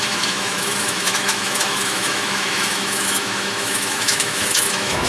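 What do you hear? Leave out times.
Light clicks and taps of a knife against the tabletop as rolled dough is cut into strips, over a faint steady hiss. Two sharper clicks.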